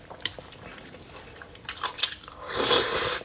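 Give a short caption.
Close-up eating sounds: wet chewing and lip-smacking of a mouthful of meat and rice, with a metal spoon clinking and scraping on the plate.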